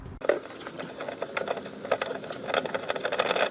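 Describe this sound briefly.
Black plastic sink drain fittings being handled and screwed onto a sink strainer: a few single knocks.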